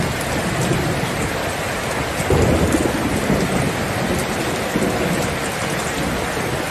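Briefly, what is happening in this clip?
Steady heavy rain falling, with low rolls of thunder that swell and fade several times.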